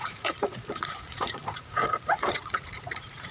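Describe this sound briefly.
Water sloshing and dribbling, with scattered light knocks and clicks from gear being handled on a small wooden boat's deck.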